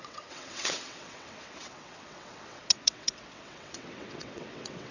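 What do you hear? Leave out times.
Crunching and rustling of dry leaf litter being scooped up by hand.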